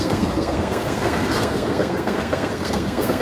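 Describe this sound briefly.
Freight train of covered hopper cars rolling past: a steady rumble and rattle of steel wheels on the rails, with clickety-clack as the wheels cross rail joints.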